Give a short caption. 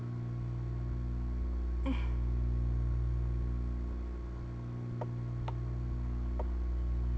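Steady low electrical hum of the recording setup, swelling and dipping slowly.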